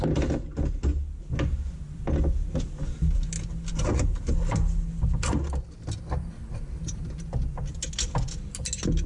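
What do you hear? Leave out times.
Hand tools and metal fittings clicking and rattling irregularly as the throttle and oil-injection cables are unhooked from their brackets on a Sea-Doo RX DI 951 engine, with a steady low hum underneath.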